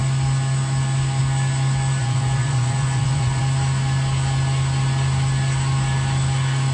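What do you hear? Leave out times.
XYZ560 CNC mill cutting 6061 aluminium with a 12 mm three-flute end mill at 8,000 rpm, taking deep side cuts (19.5 mm depth, 2 mm stepover) at 2,500 mm/min under coolant spray. A loud, steady hum with several steady high tones over it, holding even throughout the cut.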